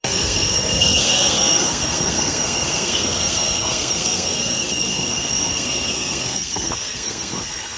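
Jet airliner's turbine running steadily on the apron: a loud rush with a high, steady whine above it. The whine thins and the sound drops slightly about six and a half seconds in.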